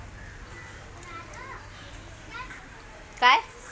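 Children's voices: faint background chatter, then one short, loud, high-pitched child's call near the end.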